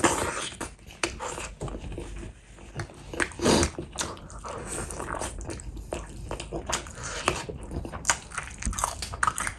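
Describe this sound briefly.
A person eating spicy chicken lollipops with gravy and rice by hand: wet chewing and biting, with a dense run of irregular smacks and clicks.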